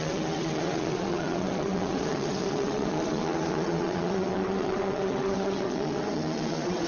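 A pack of BriSCA F2 stock cars racing on an oval, several engines running hard at once with overlapping pitches that rise and fall as the cars pass. The sound is loud and continuous.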